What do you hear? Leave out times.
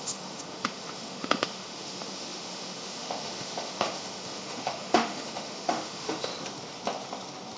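Scattered light clicks and taps of a plastic paint cup filled with mixed paint being handled and fitted onto a spray gun, over faint hiss.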